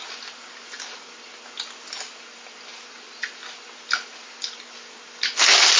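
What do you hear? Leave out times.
Snacking on tortilla chips with salsa from a jar: a few faint clicks and scrapes.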